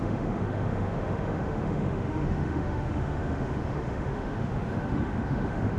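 Embraer E175 twin-turbofan jet at takeoff thrust, climbing out after liftoff: a steady, dense jet rumble heard from a distance, with a thin steady high tone above it.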